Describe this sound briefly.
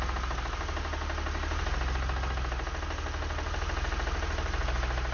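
1986 BMW 635CSi's straight-six engine idling steadily.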